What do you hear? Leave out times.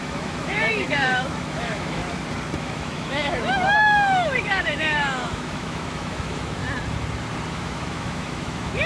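Steady low motor hum.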